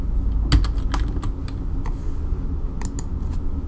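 Computer keyboard being typed on: a handful of irregular single keystrokes, several close together about half a second in, over a low steady hum. The keystrokes edit a spreadsheet formula's cell reference from A1 to A2.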